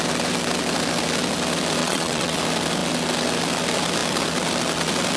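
Cessna 152's four-cylinder Lycoming piston engine and propeller droning steadily in flight, heard from inside the cabin, with an even, unchanging pitch.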